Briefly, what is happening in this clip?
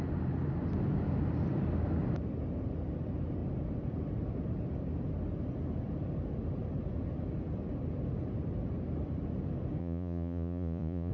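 Steady in-flight cabin noise of a Boeing 737-900ER: its CFM56-7B jet engines and the airflow outside, heard from a window seat during the climb.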